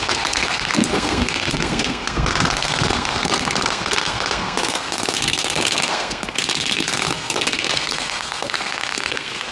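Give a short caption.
Small-arms blank fire from many guns at once: a dense, irregular crackle of shots, some coming in quick strings like automatic fire.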